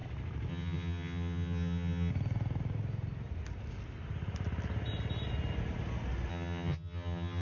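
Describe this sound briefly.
Passing road traffic, engines rumbling and swelling as vehicles go by.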